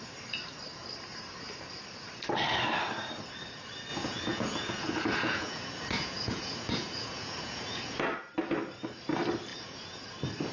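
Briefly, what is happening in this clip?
A natural wine cork squeaking as it is twisted off a Leatherman Juice XE6 multitool's corkscrew and pushed back into a glass wine bottle, with several sharp knocks as the bottle and the tool are handled.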